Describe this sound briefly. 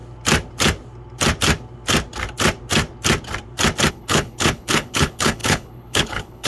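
Brother Correct-O-Ball XL-I electric ball typewriter typing.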